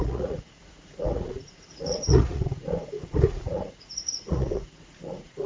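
Lion growling and snarling over a carcass: a run of short, low, rough growls, about one every second, with short gaps between them.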